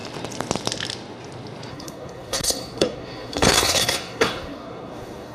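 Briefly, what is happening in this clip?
Dishes and utensils being handled on a kitchen counter.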